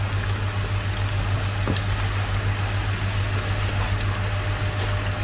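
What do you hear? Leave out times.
Tempura-battered chicken deep-frying in a pot of hot oil.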